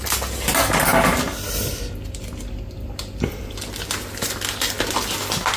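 Plastic sausage wrapper crinkling and rustling as it is snipped with scissors and then pulled apart by hand, in a string of sharp crackles with the loudest rustle about half a second in and a quieter spell in the middle.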